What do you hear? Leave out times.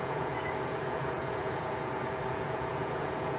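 Harvest Right home freeze dryer running with a steady hum.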